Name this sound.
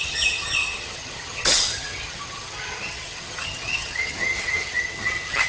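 bird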